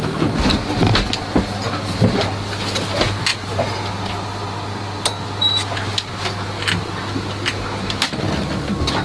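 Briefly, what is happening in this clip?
Steady low mechanical hum with scattered sharp clicks and knocks as switches are pressed on a sailboat's electrical panel to power up the instruments.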